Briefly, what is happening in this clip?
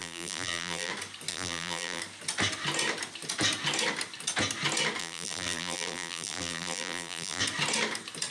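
1912 Hornsby hot-bulb oil engine running steadily: a continuous mechanical clatter of quick, even clicks and knocks from its moving parts.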